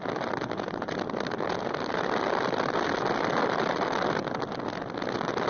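Steady rush of wind on the microphone held out the window of a moving 1997 Nissan Pathfinder, mixed with its tyres rolling over a gravel road.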